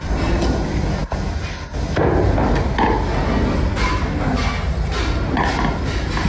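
A flat steel bar striking a wire-bound wooden crate several times: sharp knocks, the loudest a little over one and a half seconds in, over steady workshop noise.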